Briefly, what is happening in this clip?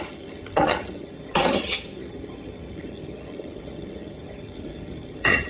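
A metal spoon clinking against the bowl and dish while scooping and spreading meringue topping.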